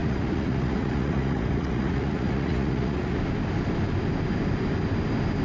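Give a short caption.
Boeing 787-8 cabin noise during the climb after takeoff: the jet engines at climb power and air rushing past the fuselage make a steady, even rumble, heaviest in the low range, with a faint high steady whine.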